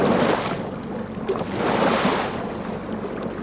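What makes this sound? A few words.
oars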